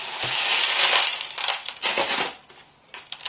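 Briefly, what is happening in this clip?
Pon, a loose mineral semi-hydro substrate, crunching and rattling in a plastic tub as a begonia's roots are worked free of the granules.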